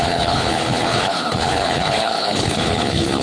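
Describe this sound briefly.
A German-made two-stroke chainsaw cutting through a large log, running hard. Its engine pitch keeps dipping and rising as the chain bites and eases in the wood, with a few sharper swings in the later part.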